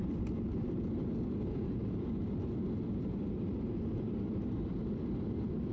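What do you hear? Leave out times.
Inside the cabin of a Boeing 737-800 landing.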